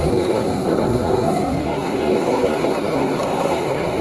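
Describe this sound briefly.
Hand-held gas blowtorch flame burning with a steady hiss-roar while it heats a copper pipe joint for soldering.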